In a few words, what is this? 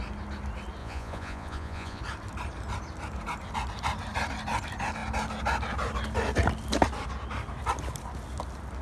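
dog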